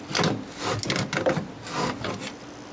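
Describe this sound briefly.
Hands turning and working the chrome metal drain tailpiece and slip nuts under a sink: irregular metal clicks, taps and scraping of the parts. The sounds come in two spells.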